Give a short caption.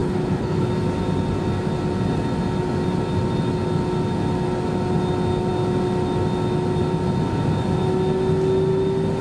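Airbus A320's jet engines heard inside the cabin: a loud, steady rumble with an engine whine.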